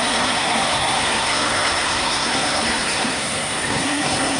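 Container freight train rolling past: a loud, steady rush of steel wheels on the rails, with a few thin whining tones running through it.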